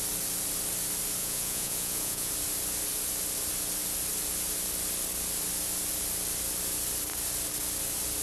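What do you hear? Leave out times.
Steady hiss with a low electrical hum underneath, the background noise of an old videotape recording, with no other sound.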